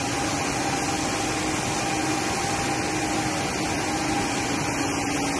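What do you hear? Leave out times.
A row of ZAAMP screw oil presses pressing soybeans, their motors and gear drives running together as a steady, even machine noise with a constant hum through it.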